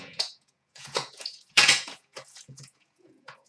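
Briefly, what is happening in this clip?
Trading card packs being torn open and their foil wrappers crinkled, with cards handled in between. The sound is an irregular run of short crackling rustles with brief pauses.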